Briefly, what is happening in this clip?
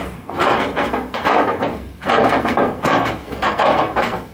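Enriched bread dough being kneaded on a work surface.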